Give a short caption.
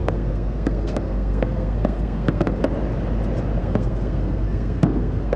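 Steady low rumble of a ferry under way, with many short faint clicks and pops scattered over it.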